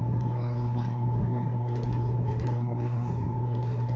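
Steady low hum of room air handling with a thin constant whine, and faint rustling of a towel as a sparkling wine cork is twisted by hand; the cork has not popped yet.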